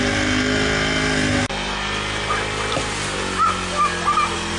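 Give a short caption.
Backpack petrol brush cutter running as it cuts long grass, its engine pitch repeatedly rising and falling as the throttle is worked.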